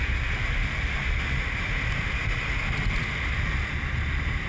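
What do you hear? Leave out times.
Wind noise buffeting the camera microphone while riding a Honda CBR250R motorcycle at road speed, its single-cylinder engine running steadily underneath, with a steady high whine throughout.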